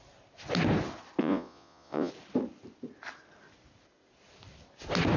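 Two wedge shots hit off a hitting mat into a simulator screen, about four seconds apart: each is a sharp club-on-ball strike with the ball smacking the screen, followed by a few lighter knocks.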